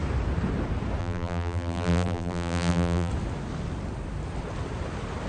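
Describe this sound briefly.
Ocean surf: waves breaking and washing up onto a sandy beach in a steady rush.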